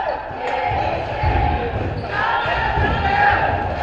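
A basketball bouncing on a hardwood gym floor in repeated thuds as play moves up the court, with indistinct voices echoing around the hall.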